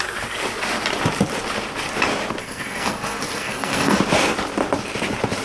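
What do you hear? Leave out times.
Hands rummaging through foam packing peanuts in a cardboard box: an irregular rustling and crackling with scattered small clicks as the peanuts shift against the cardboard.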